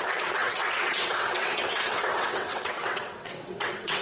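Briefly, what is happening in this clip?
Audience applauding, a dense run of separate claps.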